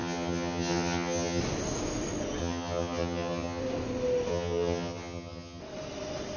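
R142a subway train slowing into a station: rumbling wheel and track noise under a motor whine that slides down in pitch. About four and a half seconds in, the noise drops sharply as the train nears a stop, leaving a quieter steady tone.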